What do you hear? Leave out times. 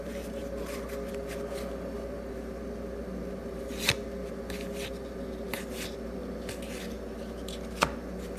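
A stack of 2022 Topps Update baseball cards being handled and slid through the hands, with small paper clicks and rustles.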